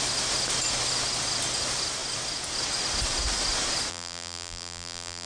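Insects chirping outdoors in a steady, evenly pulsing high trill over a background hiss, with a few low thumps about three seconds in.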